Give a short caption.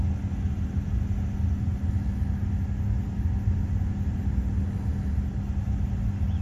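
Large LNG carrier's engines making a steady low drone, with an uneven low rumble beneath.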